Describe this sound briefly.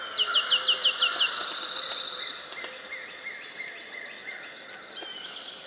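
Dawn chorus of several songbirds singing over one another: fast trills of rapidly repeated notes and shorter whistled phrases, one after another.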